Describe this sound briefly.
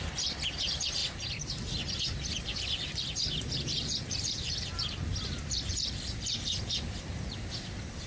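A flock of Eurasian tree sparrows chirping.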